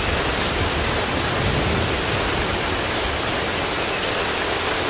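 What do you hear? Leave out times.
Steady rain, an even hiss.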